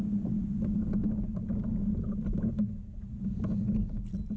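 Old Town Sportsman PDL 120 kayak under pedal-drive power: a steady low hum from the drive, with light clicks and knocks from the hull. It starts suddenly.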